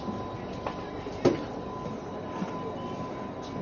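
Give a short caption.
Stationary CSR electric multiple-unit train of the Sarmiento line heard from inside the carriage: a steady hum of its running ventilation and onboard equipment with a thin, constant high whine.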